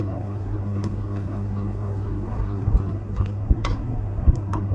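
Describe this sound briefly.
Kitchen clatter of utensils and dishes with some liquid sounds, over a steady low hum.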